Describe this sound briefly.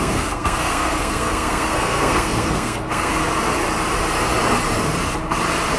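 Hot-water extraction carpet-cleaning wand spraying and sucking as it is drawn across carpet: a steady rushing hiss.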